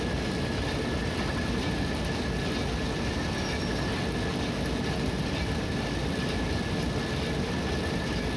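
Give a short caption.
An engine running steadily at idle: a constant low rumble with a steady high whine over it.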